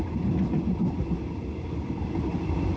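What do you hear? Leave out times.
Passenger train running along the track, heard from its last carriage: a steady rumble of wheels on the rails with clickety-clack over the rail joints.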